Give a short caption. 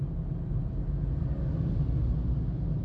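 Steady low rumble of a car driving, heard from inside the cabin: engine and tyre noise.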